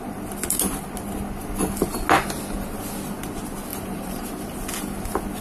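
Small hard parts of a spinning reel's spool and drag stack clicking and clinking as they are handled. There is a light clatter under a second in and one sharp click a little over two seconds in, over a faint steady hum.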